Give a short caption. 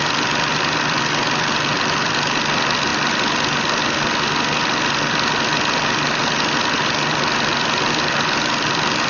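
Steady, unchanging engine noise of a column of tanks driving past, with no rise or fall as vehicles pass.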